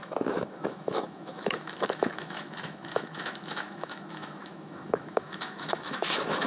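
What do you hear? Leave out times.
Crinkling and rustling of a takeout bag with a small dog shifting inside it, broken by a few sharp clicks and knocks.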